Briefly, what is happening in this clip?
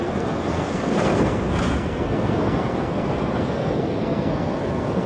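Ocean surf washing and breaking around the legs of someone standing waist-deep in the water, with wind buffeting the microphone.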